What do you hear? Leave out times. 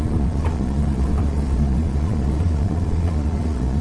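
LG heat pump dryer running, its drum tumbling a load of clothes: a steady low hum and rumble with light scattered ticks.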